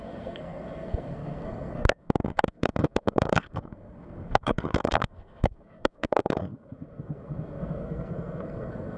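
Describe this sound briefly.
Pool water gurgling and sloshing around a waterproof action-camera housing as it moves in and under the water, muffled, with many sharp knocks and clicks.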